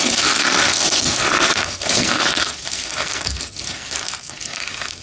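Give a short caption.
Dry, starch-coated soap roses made of thin curled soap strips being crushed in both hands: dense crunching and crackling.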